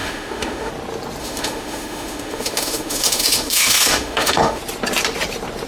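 Plastic juicer parts being handled: scattered light clicks, a short rustling scrape about three and a half seconds in, and a knock just after.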